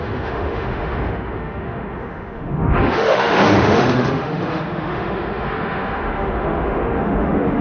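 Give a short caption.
US Navy Blue Angels F/A-18 Super Hornet jets.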